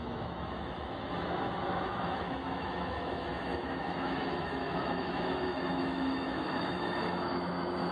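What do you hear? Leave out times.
São Paulo Metro trains in the station.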